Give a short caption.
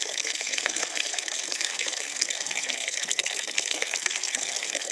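Steady stream of water running from a brass standpipe tap and splashing onto the ground below.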